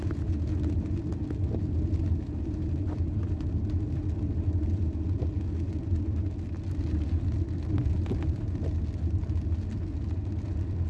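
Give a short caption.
Steady low rumble of a car driving on a rain-soaked road, heard from inside the cabin: engine and tyre noise, with a few faint scattered ticks.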